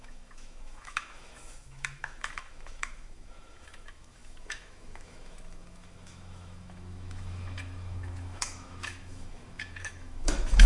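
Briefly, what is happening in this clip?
Scattered small clicks and light taps of a screwdriver working against the plastic fuel gauge as the gasket is taken out.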